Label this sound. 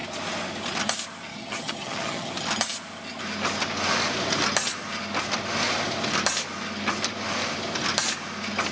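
packing machine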